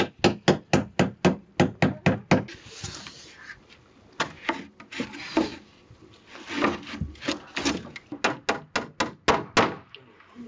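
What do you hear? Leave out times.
Hammer striking wood, driving nails.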